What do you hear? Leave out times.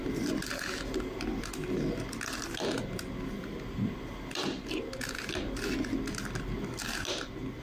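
A plastic 3x3 Rubik's Cube being turned by hand, its layers clicking and clattering in irregular runs of quick clicks, a few sharper ones standing out.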